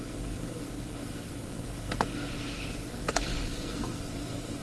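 A few sharp computer clicks, in two quick pairs about a second apart, with a short rustle between them, over a steady low hum on the call's audio.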